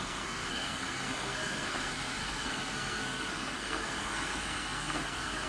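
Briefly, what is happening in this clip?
Roborock S55 robot vacuum running steadily: the even hiss of its suction fan with a faint high whine over it.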